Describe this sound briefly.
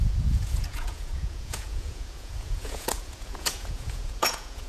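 Chopping into a wooden pole by hand.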